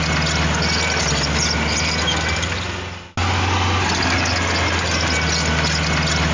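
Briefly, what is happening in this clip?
Diesel engines of heavy earthmoving machinery running.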